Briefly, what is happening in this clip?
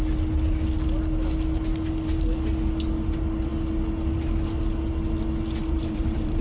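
Cabin noise of a moving vehicle at steady speed: a continuous low rumble with a constant droning hum that creeps slightly up in pitch, and a few faint ticks and rattles.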